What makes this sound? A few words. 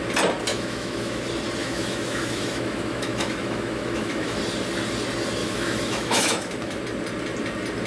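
machine tool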